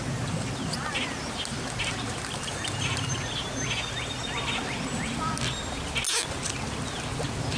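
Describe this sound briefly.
Zip ties and plastic deer netting being handled and fastened to a metal conduit gate post.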